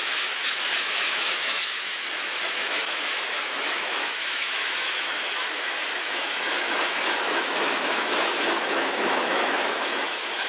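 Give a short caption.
Freight cars of a CN manifest train rolling past close by. The steel wheels clatter steadily over the rail joints (clickety-clack), loud and continuous.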